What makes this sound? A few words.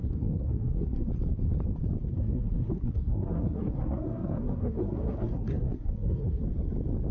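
wind noise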